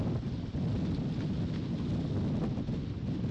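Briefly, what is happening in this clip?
Heavy wind buffeting on a boat-mounted camera microphone as a Multi50 racing trimaran sails at speed, over the rush of water along the hull. It is a loud, steady rumble with no let-up.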